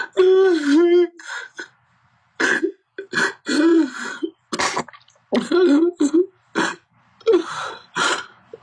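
A man sobbing aloud: long wavering wails near the start, then a run of short, choked sobs and gasping breaths.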